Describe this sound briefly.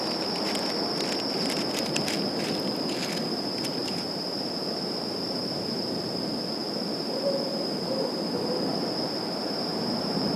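Dusk ambience: a steady, high-pitched insect trill held without a break, over a faint background hiss.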